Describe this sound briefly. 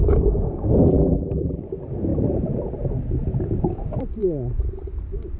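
Muffled low rumbling and swishing of water recorded underwater, surging and easing.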